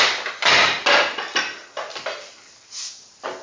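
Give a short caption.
PowerBlock adjustable dumbbells clunking as they are handled and set down at floor level: several sharp metal knocks with a short ring.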